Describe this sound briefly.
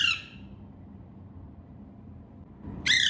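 A green Psittacula parakeet calling in two quick pairs of loud squawks.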